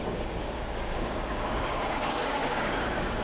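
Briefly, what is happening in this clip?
Steady road noise heard inside a moving car at highway speed: tyre and engine drone with a low hum.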